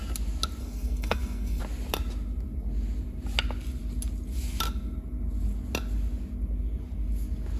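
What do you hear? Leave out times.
Irregular metallic clinks and knocks of hand tools against steel diesel-engine parts during a teardown, about a dozen separate sharp strikes, some ringing briefly, over a steady low hum.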